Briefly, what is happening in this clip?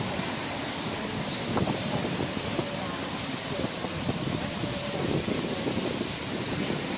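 Sydney Trains double-deck electric train moving slowly along the platform, a steady rushing noise with scattered clicks and a few faint squeals from the wheels and brakes. Wind buffets the microphone throughout.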